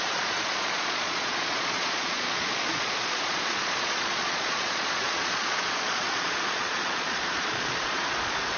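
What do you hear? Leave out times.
Water overflowing the crest of a dam and pouring down its sloping spillway face in a steady rush.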